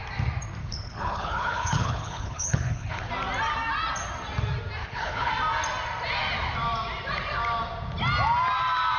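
Athletic shoes squeaking in short chirps on a hardwood gym floor during a volleyball rally, with dull thuds about once a second from footfalls and ball contacts. Voices call out over it in the echoing gym.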